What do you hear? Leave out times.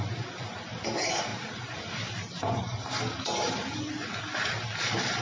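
Steel spoon scraping and knocking against a kadai as a laccha paratha fries in butter: about six strokes.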